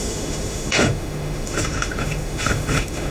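Wooden spoon pressing and scraping wet, steeped poppy petals against a plastic-framed mesh sieve, with soft wet squishing. Two sharper scrapes stand out, about half a second and half a second in.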